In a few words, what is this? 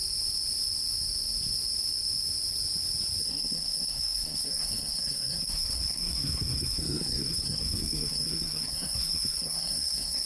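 insects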